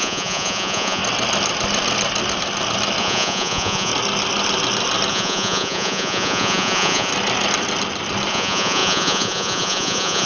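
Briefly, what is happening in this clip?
Small homemade model steam engine, built from scrap brass and steel, running steadily at speed: a fast, even mechanical rhythm with a hiss.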